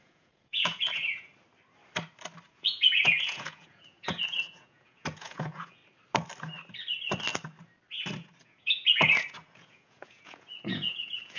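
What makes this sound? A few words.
bulbul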